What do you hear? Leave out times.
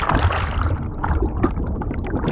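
A person plunging feet-first into a deep natural pool with an action camera in hand: a loud splash on entry.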